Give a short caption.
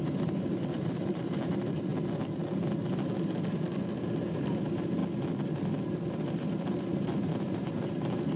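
Boeing 777-200's Pratt & Whitney PW4077 turbofans spooling up for takeoff, heard inside the cabin over the wing.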